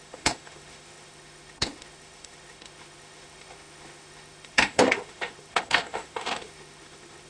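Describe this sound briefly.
Clear plastic tubes being handled and pushed into the drilled holes of a plywood box: scattered light clicks and knocks.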